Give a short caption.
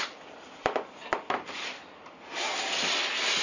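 Open metal chassis of a Cisco 3560-X switch being turned and slid around on a desk: scraping and rubbing.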